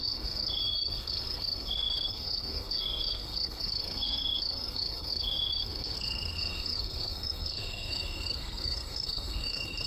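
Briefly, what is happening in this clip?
Crickets chirping in a steady, fast-pulsing chorus.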